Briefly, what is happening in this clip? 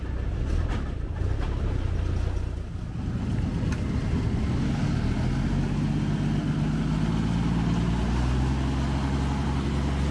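Old ZIL-164 dump truck's engine running.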